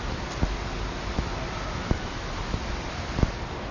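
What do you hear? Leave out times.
Steady rushing outdoor background noise, strongest in the bass.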